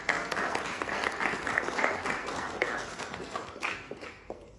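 Audience applauding, a dense patter of many hands clapping that fades and dies away about four seconds in.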